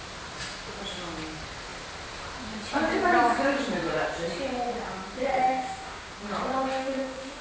Różana, Sokołowsko, Poland - Wind in Trees
Vítr ve větvích, koník, lidé ve vile Rožana